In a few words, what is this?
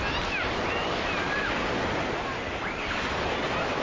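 surf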